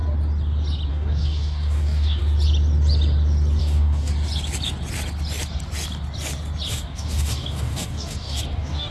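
Small birds chirping repeatedly over a steady low rumble, with a run of short rustling clicks in the middle and later part.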